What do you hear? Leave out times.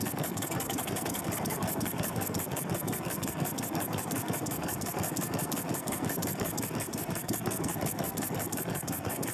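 A single-cylinder vintage stationary farm engine runs steadily with a fast, even beat while belching thick smoke. It is a poorly maintained, 'sick' engine.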